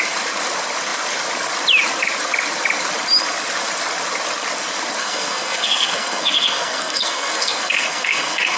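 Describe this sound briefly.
Steady rushing of flowing stream water.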